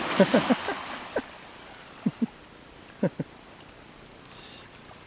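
A dog jumping into a river with a big splash, the splashing loud for about a second and then fading into quieter water sounds as it swims off. A few short voice sounds come in the first half.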